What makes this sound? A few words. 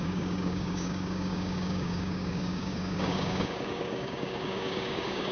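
bulldozer engine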